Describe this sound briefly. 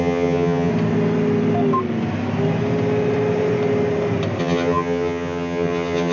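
John Deere 9620RX track tractor's 15-litre Cummins QSX15 diesel engine running steadily.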